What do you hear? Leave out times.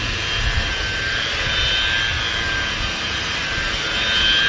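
Autumn insects chirping in a steady pulsing trill.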